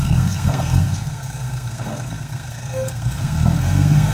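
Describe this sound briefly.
Tipper truck's diesel engine running while its raised bed dumps a load of soil and stones, which slides out onto the ground.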